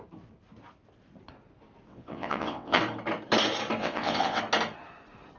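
Kitchen crockery rattling and clattering as a small plate is fetched: faint clicks at first, then a dense rattling clatter from about two seconds in that lasts a couple of seconds.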